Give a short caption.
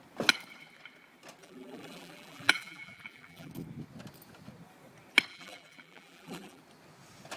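Heavy hammer striking a steel tent stake to knock it loose from the ground.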